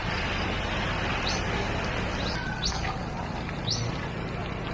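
Birds chirping in short, high, rising notes, repeated every second or so over a steady outdoor background hiss.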